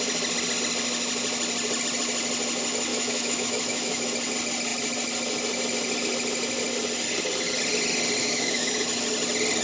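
AxiDraw pen plotter's stepper motors running as the pen draws a spiral: a steady mechanical hum with a faint whine that slides up and back down in pitch near the end.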